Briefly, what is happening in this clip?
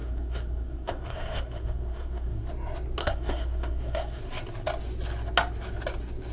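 Scissors snipping and crunching through a cardboard paper towel tube in an irregular series of short cuts, a few sharper than the rest, trimming the tube shorter to raise its pitch as a boomwhacker.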